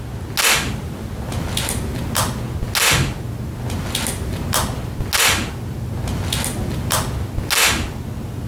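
Camera shutter clicking four times, about every two and a half seconds, with lighter clicks in between.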